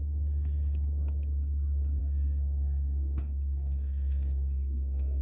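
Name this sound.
wind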